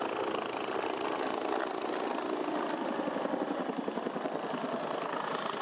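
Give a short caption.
Bell AH-1F Cobra helicopter flying a display overhead: its two-bladed main rotor chops rapidly and steadily, with a thin high turbine whine over it.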